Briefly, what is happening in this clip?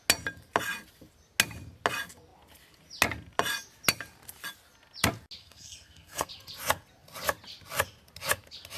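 Water pouring and splashing in several bursts as fish are rinsed in a plastic colander and bowl. Later on this gives way to a knife chopping on a wooden cutting board in quick, regular strokes.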